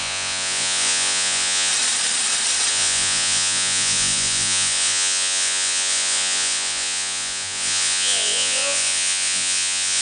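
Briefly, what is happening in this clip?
Steam hissing from the 1897 Soame steam cart's engine as it drives off, a loud, steady hiss.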